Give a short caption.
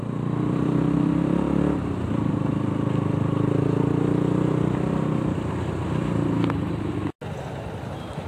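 Motorcycle engine running at steady revs while riding, with wind and road noise.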